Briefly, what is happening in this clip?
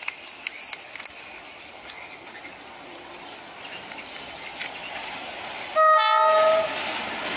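Diesel locomotive horn and a passing train.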